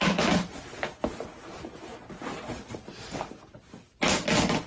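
An embroidery hoop being taken off a T-shirt: a sharp clack and rustle of fabric at the start, a few small knocks, soft handling rustle, then two louder bursts of handling noise near the end.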